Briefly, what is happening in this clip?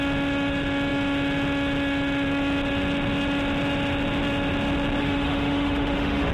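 Radio-controlled model aircraft's motor and propeller heard through its onboard camera: a loud, steady droning whine over wind rush.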